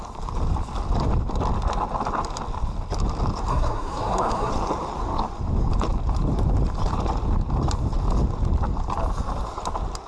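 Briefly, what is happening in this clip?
An enduro mountain bike ridden down a rocky dirt singletrack: an uneven rumble of tyres over dirt and stones, with many sharp knocks and rattles from the bike as it hits rocks.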